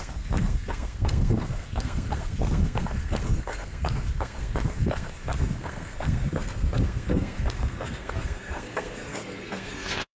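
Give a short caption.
Quick, regular running footsteps on an asphalt road, with heavy breathing.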